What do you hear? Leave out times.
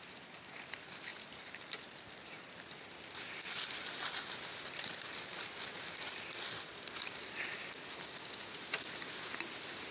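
Small newly caught fire of birch-bark tinder and dry twigs crackling, with many irregular sharp pops and snaps as thin sticks are laid on it.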